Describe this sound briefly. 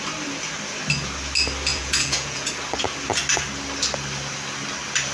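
Metal spoon clinking and scraping against a small glass cup as food is scooped out and eaten.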